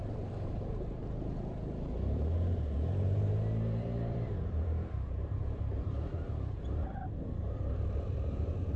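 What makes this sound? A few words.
vehicle engine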